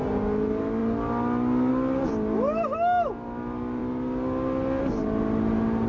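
Ferrari 458 Italia's V8 accelerating hard, heard from inside the cabin, its pitch climbing steadily and dropping with quick upshifts about two and four and a half seconds in. A person's short whooping exclamation rises over the engine about two and a half seconds in.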